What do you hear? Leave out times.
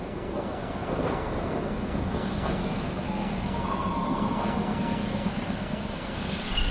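Vintage New York City subway train pulling into an underground station. A steady rumble of wheels and motors builds as it comes in.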